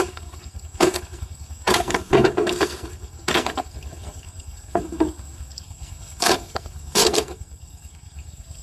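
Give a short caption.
Bamboo poles being chopped with a blade.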